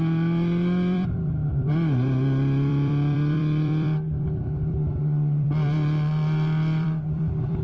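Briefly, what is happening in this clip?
Onboard sound of a Mazda race car's engine at racing speed, its pitch falling and climbing several times as the car brakes and accelerates around the track.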